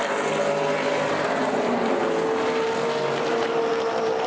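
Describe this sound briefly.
Pro Late Model stock cars racing on a paved short-track oval, their engines running loud at high revs.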